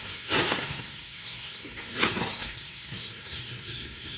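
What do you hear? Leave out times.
Steady high-pitched insect chorus.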